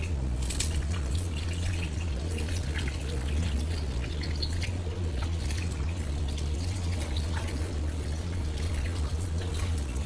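Thick, chunky seafood-boil sauce pouring and dripping from a stainless steel bowl onto lobster tails and corn in a pot, with many small wet splats and clicks scattered throughout.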